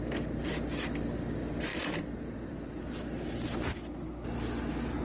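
Window air conditioner running with a steady hum, overlaid by a series of handling knocks and rubs from a hand and the camera against the unit's plastic grille. The loudest is a sharp thump about three and a half seconds in.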